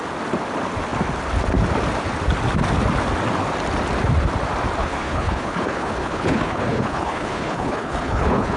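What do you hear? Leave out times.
Shallow rocky river riffle rushing and splashing around a packraft's bow, with wind on the microphone and a few scattered thumps.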